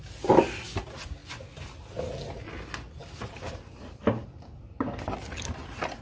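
Rheem water heater's plastic base cover being handled and fitted back into place: scattered knocks and clicks with rubbing of plastic, the strongest knocks about half a second and four seconds in.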